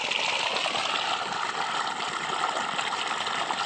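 Irrigation water gushing steadily from the open end of a pipe and splashing into a flooded field channel.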